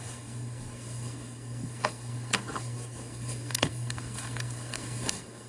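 A steady low hum, like a small room fan or ventilation, with a few sharp clicks and light rustles from the camera being handled among clothes.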